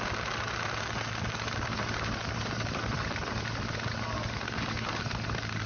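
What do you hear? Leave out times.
Outboard motor of an inflatable motorboat running steadily at speed, with water and wind rushing past.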